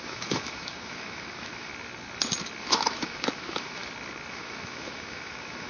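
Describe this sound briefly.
Scattered light metallic clinks and rattles from a steel catch pole and trap chain as a coyote held in a wolf trap is worked with the pole.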